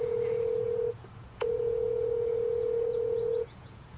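Phone ringback tone on speakerphone while an outgoing call rings: a steady mid-pitched tone held about two seconds, a short break with a click, then about two seconds more before it stops.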